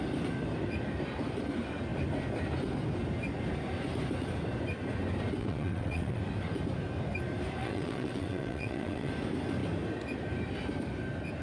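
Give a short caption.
Double-stack intermodal train of container well cars rolling past: a steady loud rumble of steel wheels on rail with rhythmic clickety-clack, and a faint thin high tone of wheel squeal above it.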